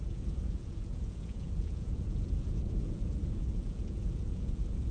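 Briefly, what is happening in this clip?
Rainstorm.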